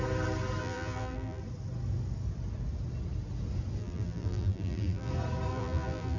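CSX freight train passing close by: the locomotive's air horn sounds a chord for about two seconds, stops, and sounds again about five seconds in. Under it run the diesel locomotives' low rumble and the rolling of covered hoppers and tank cars on the rails.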